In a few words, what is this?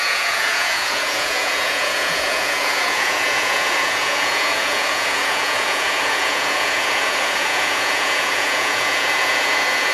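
heat gun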